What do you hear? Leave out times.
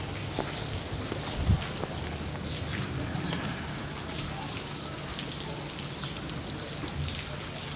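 Rain falling on a wet street: a steady hiss of rain dotted with many small drop ticks, with a few dull low thumps here and there.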